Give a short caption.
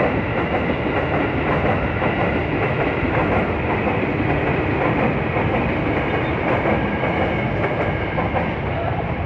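KRL commuter electric train passing close by over a level crossing, its wheels running on the rails in a loud, steady noise.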